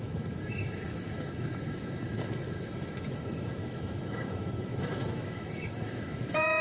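Freight train of tank cars rolling past with a steady rumble of wheels on the rails. Near the end, a locomotive air horn sounds one long, steady blast of about a second and a half, louder than the train.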